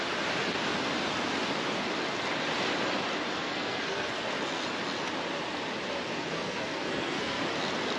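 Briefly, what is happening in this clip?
Ocean surf breaking and washing up the beach in a steady, continuous rush.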